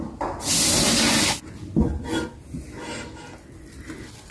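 A harsh hiss lasting about a second, then soft rubbing and scraping as boiled potatoes and carrots are mashed in a steel pot, with a sharp click near the end.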